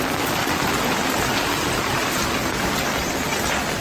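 Steady rain falling, with a few sharper ticks of single drops landing close by.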